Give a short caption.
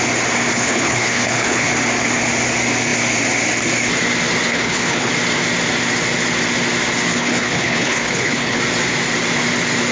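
Steady running of aquarium pumps and water in a room of goldfish tanks: a constant low hum under a hiss of moving, bubbling water, with a few faint clicks.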